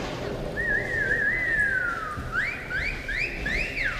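Person whistling: a warbling note, then one long falling whistle, then four quick rising whistles in a row.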